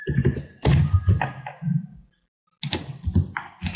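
Computer keyboard keys tapped in two short irregular bursts of keystrokes, with a pause between them.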